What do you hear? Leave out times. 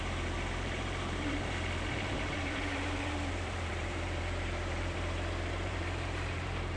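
1997 Jacobsen TurfCat II's 23.5 hp diesel engine running at a steady low speed while the mower is driven slowly.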